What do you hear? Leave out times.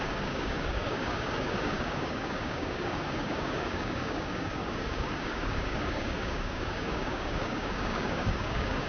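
Heavy rain falling steadily in a dense, even hiss.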